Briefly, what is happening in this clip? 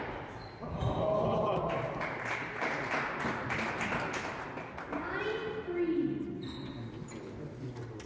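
A squash rally.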